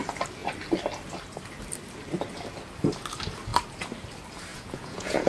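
A Cane Corso dog chewing a strawberry: faint, irregular small clicks and smacks of its mouth.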